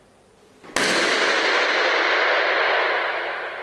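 A single balloon pop about a second in, followed by a long reverberant tail in a traditional old school gym. The tail fades slowly and is still ringing three seconds later.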